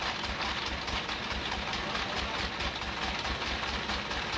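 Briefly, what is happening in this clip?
Vertical bandsaw mill machinery running steadily, with a fast, even low throb under a constant mechanical noise.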